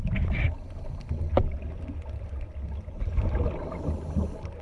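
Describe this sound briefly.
Underwater scuba regulator breathing.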